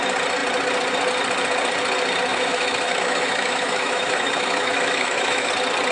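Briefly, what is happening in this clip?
Archdale vertical milling machine running a shop-made single-point fly cutter through a cut across the edge of a metal plate, a steady machining noise with a rapid, even rhythm.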